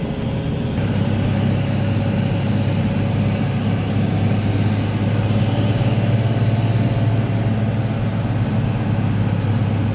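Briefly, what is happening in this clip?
Diesel engine of a 1975 Dodge Big Horn tandem semi tractor pulling down the road, heard from inside the cab as a loud, steady low drone whose pitch shifts a few times.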